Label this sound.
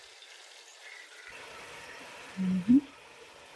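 frying chicken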